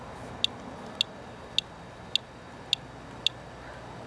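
Radalert Inspector Geiger counter clicking, about seven single sharp ticks roughly every half second. This is a slow count rate at about twice background. A steady low hum runs underneath.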